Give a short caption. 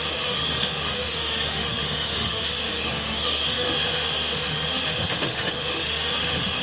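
JCB tracked excavator's diesel engine running steadily under load.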